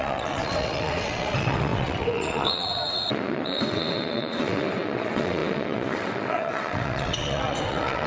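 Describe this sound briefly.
Handball match in an echoing sports hall: a handball bouncing on the court floor and indistinct shouts of players.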